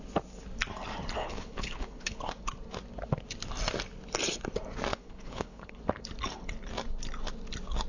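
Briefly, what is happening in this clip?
A person biting into and chewing raw star fruit (carambola) close to a lapel microphone: repeated crisp crunches of the firm flesh and chewing, over and over.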